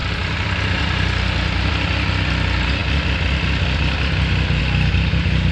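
Benelli motorcycle engine idling steadily, a continuous low pulsing run.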